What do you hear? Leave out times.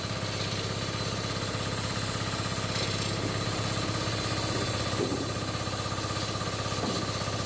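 An engine running steadily at constant speed, a continuous machine drone.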